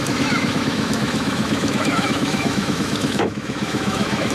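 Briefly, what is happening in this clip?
Boat's outboard motor running steadily.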